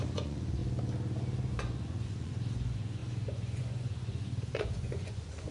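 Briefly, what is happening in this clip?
Sharp metallic clicks and snaps, a handful spread out, as a small screwdriver pries at the bent-over metal tabs of a BMW E36 M43 engine ECU's aluminium case, over a low steady hum.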